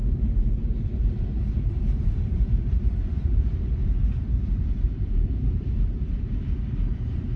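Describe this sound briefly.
Double-stack intermodal train's container well cars rolling past at steady speed: a continuous low rumble of steel wheels on the rails.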